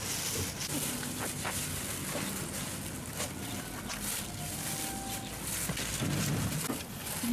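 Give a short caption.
Thin plastic sheets crinkling and crackling as rounds of tarhana dough are peeled off them and laid on a reed drying mat.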